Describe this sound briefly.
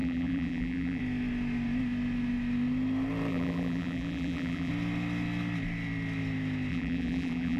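Motorcycle engine at speed, heard from the bike itself on a race track.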